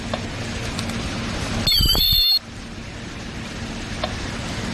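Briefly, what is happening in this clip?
Automatic honey stick filling and sealing machine running with a steady low hum.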